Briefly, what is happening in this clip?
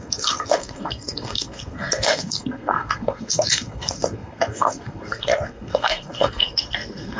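Close-miked, wet chewing, biting and lip-smacking of a person eating spicy duck curry and rice by hand, with the squish of fingers mixing rice into the curry. The sounds come as many irregular short smacks and clicks.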